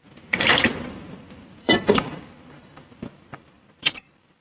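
Milk being poured into a stainless-steel mixer jar, a short splashing burst, followed about two seconds in by a sharp metallic clink that rings briefly, and a few faint taps.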